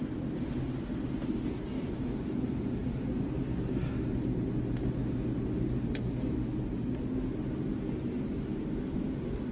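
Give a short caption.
Steady low hum of supermarket refrigerated display cases.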